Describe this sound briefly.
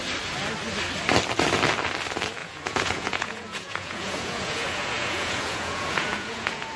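Fireworks on a pyrotechnic castle tower.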